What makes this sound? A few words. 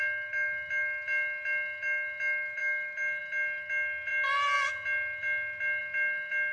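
crossing bell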